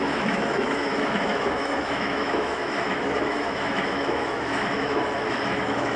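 Small sheet-fed offset printing press running steadily, a continuous mechanical noise from its rollers, grippers and paper feed.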